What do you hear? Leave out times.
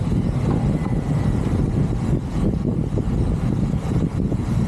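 Steady low rumble of wind buffeting the microphone and road noise during a ride.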